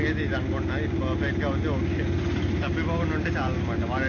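A man talking over the steady engine drone of a road vehicle, heard from inside the vehicle as it drives.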